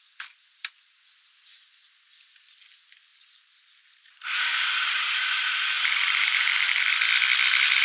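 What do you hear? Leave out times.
A few faint clicks.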